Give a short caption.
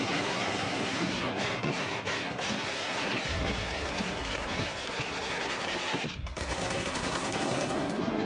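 Heavy, continuous automatic gunfire in combat.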